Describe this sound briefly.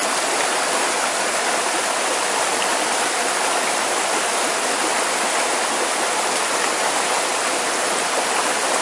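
Flowing water rushing steadily.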